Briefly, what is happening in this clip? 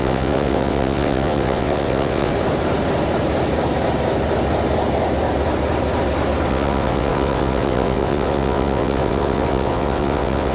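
Large diesel main engines of a cruise ship running in the engine room: a loud, steady machinery drone with a fast, even low throb underneath.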